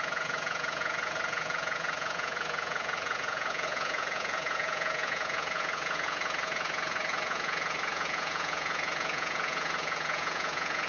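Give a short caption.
Land Rover Series III 88's reconditioned four-cylinder engine idling steadily at standstill.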